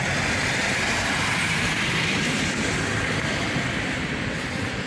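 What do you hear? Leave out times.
Road traffic on a city avenue, engines and tyres passing.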